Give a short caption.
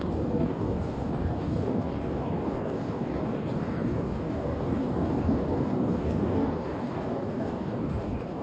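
Water rushing and splashing steadily against the hull of a moving cruise ship, with a low rumble underneath.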